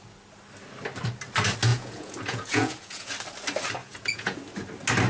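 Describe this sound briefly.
Irregular knocks, clicks and rustling of objects being handled and moved about, as a roll of solder is fetched.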